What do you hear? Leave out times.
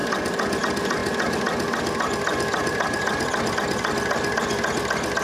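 Slavia D12 12 HP single-cylinder diesel stationary engine running steadily with a rapid, even beat while it drives a 380 V generator.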